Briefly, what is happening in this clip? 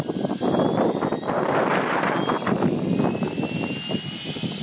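Thunder Tiger Raptor 50 nitro RC helicopter with a multi-blade main rotor.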